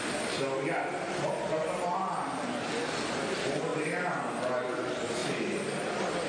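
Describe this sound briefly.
Electric 1/10-scale touring cars with 10.5-turn brushless motors running laps of an indoor carpet track, with a man talking over them throughout.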